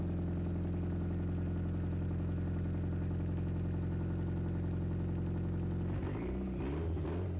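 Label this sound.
car engine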